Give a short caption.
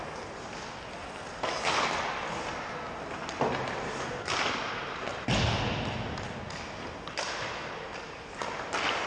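Ice hockey rink sounds: skates scraping and carving the ice under a dozen or so sharp, irregular knocks of sticks and pucks, each one echoing in the rink.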